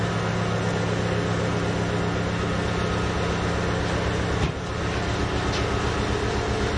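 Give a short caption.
The twin 16-cylinder MTU diesel engines of a BeLAZ 75710 haul truck running while the dump body tilts up.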